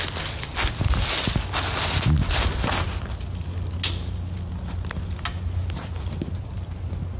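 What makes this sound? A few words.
footsteps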